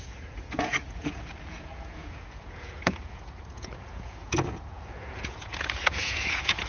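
Wooden trail register box being handled and opened: scattered sharp knocks and clicks of wood, then a spell of rustling near the end.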